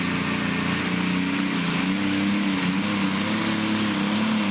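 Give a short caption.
John Deere pulling tractor's engine running at full power under the load of the sled, its deep note wavering.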